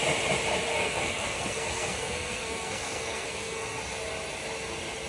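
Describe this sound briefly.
Unrenewed Odakyu 1000 series electric train moving slowly away and fading, its motors giving a steady whine.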